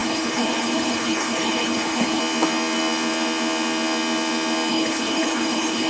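A steady electric hum made of many held tones, unchanging throughout, with a few faint light clicks.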